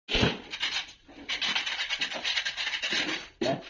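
Rubbing and scraping on a tiled counter top, a dense scratchy sound in many short strokes, after a brief dropout near the start.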